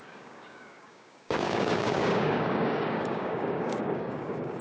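An aerial firework shell bursts with a sudden loud boom about one and a half seconds in, followed by a long rumbling echo that slowly fades.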